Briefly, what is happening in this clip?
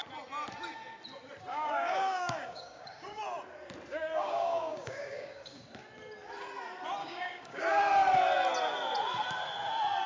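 Basketballs bouncing on a hardwood gym floor and sneakers squeaking, heard as many short rising-and-falling squeals between sharp thuds, all echoing in a large gym.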